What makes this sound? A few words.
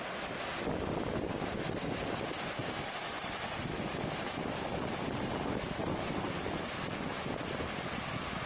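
wind and surf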